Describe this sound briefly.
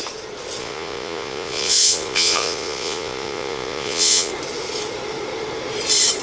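Hot-air coffee roaster running.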